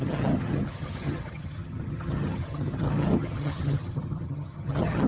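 Can-Am Outlander XMR ATV engine revving in repeated surges as its mud tires spin and churn through mud and water, spraying it behind.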